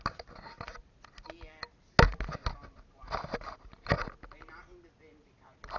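Low speech broken by handling knocks and clatter as a handheld camera is moved around a plastic toy wrestling ring. There is one heavy thump about two seconds in.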